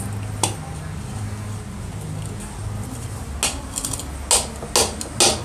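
Hard clicks and knocks of a plastic PVC pipe ring being handled and pressed onto a turned wooden piece, and the wooden piece set down on a hard stone worktop: one click about half a second in, then a run of sharper knocks in the last two and a half seconds.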